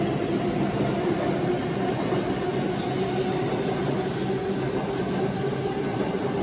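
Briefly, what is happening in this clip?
New York City subway train running past at speed.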